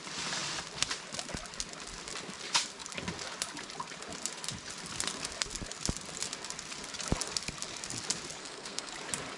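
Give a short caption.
Dry palm fronds burning in an open fire, crackling with many small pops and snaps.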